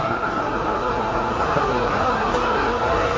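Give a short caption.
Trams and cars passing on a city street: steady traffic noise.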